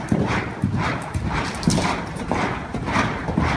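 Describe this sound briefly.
Grey horse loping on an indoor arena's dirt footing.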